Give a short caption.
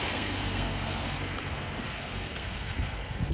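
Wind blowing over the phone's microphone outdoors in the snow.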